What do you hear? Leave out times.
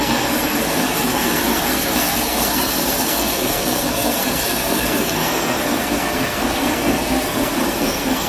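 G-scale model train running on its track: a steady sound of wheels rolling on the rails with a fast, uneven flutter.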